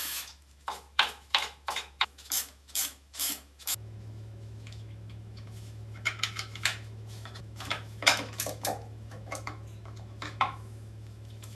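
A short hiss from an aerosol spray can. Then a run of sharp metal clinks and taps as screws are undone and a steel control-panel cover is worked loose, over a low steady hum that starts about four seconds in.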